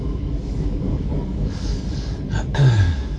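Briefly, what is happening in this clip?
Class 455 third-rail electric multiple unit running over pointwork.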